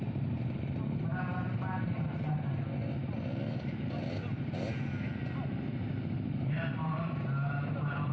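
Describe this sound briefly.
Several trail dirt bikes idling together, a steady low engine drone, with voices over it now and then.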